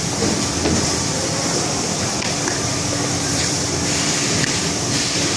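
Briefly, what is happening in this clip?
Semi-automatic box-making production line running.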